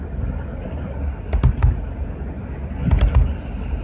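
Computer keyboard keys being typed in two short bursts, the first about one and a half seconds in and the second just after three seconds, over a steady low hum.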